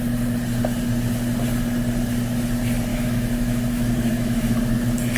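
A steady low hum, like a fan or appliance running in the room, holding level throughout with nothing else standing out.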